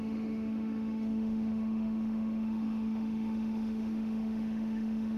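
Hammer mill for grinding maize, belt-driven by a three-phase electric motor, running at full speed with a steady, loud hum.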